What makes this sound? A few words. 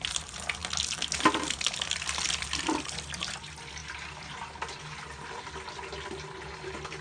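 water tap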